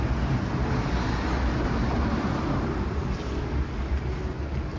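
Metal skimmer turning and scraping rice in a large kazan of pilaf, over a steady low rumble.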